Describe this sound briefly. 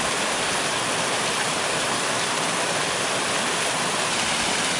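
Water of a small forest waterfall, about two and a half to three metres high, pouring over rock into a stream pool: a steady rushing.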